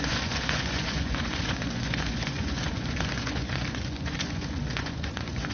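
Fried rice sizzling in a nonstick pan: a steady hiss with fine crackles, with a wooden spatula stirring through the rice during the first few seconds.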